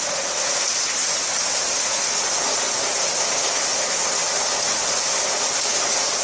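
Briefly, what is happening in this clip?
Heavy rain falling steadily on garden foliage and the ground: a dense, even hiss with no let-up.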